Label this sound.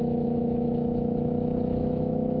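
motorcycle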